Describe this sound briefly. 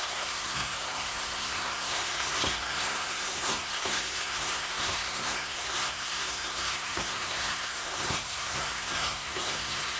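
Chopped vegetables and tomato paste frying in a hot wok pan, a steady sizzle.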